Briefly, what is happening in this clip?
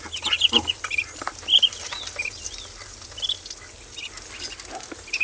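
Muscovy ducklings peeping: many short, high peeps, scattered and sometimes overlapping.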